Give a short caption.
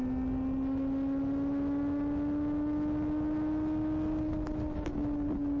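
Suzuki GSX-R1000's inline-four engine running under way at a steady throttle.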